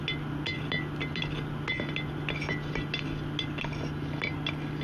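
Hand hammer striking a railroad spike on a small anvil, forging it into a bottle opener: sharp ringing clinks of steel on steel, about three a second, some hard and some light.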